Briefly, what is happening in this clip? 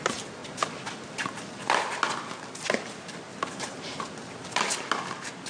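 Paddleball rally: about a dozen sharp, irregularly spaced smacks of solid paddles hitting the ball and the ball striking the concrete wall and court.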